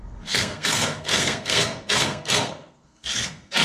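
Cordless drill/driver running in winch mounting bolts in a string of short rasping bursts, two or three a second, with a brief pause about three seconds in.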